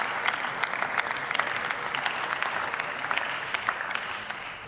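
Applause from a group of members of parliament: many hands clapping, thinning out and fading near the end.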